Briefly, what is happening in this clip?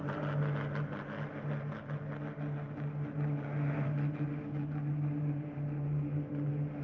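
Engine of a loaded four-wheel-drive truck running at steady revs while stuck in thick mud.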